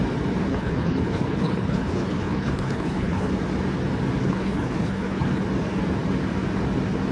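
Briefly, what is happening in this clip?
Shopping-mall background noise: a steady low rumble with a faint constant hum.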